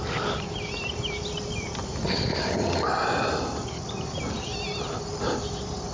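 Rubbing and scuffing of a tapered rubber cap being pushed and worked into the trim-tab bolt access hole on a Yamaha outboard, loudest for about a second midway. The cap is stubborn to seat. In the background, a faint warbling call comes twice over a steady insect-like drone.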